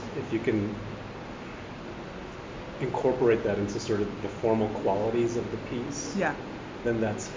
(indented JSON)
{
  "title": "W 14th Ave Pkwy, Denver, CO - Mesoamerican Section Of DAM",
  "date": "2013-02-02 11:15:00",
  "description": "This is a recording of a teacher speaking to a student regarding a project in the Denver Art Museum Mesoamerican / Precolumbian section.",
  "latitude": "39.74",
  "longitude": "-104.99",
  "altitude": "1613",
  "timezone": "America/Denver"
}